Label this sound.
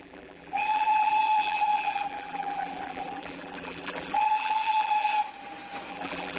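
steam whistle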